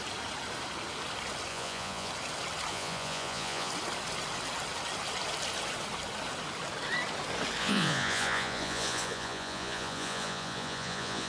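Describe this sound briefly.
Floodwater rushing steadily along a flooded street.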